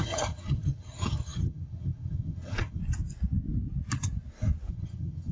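A few sharp computer-keyboard key clicks as code is typed, over continual irregular low thumping and rubbing close to the microphone.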